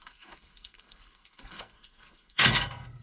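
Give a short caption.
Steel pieces clanking.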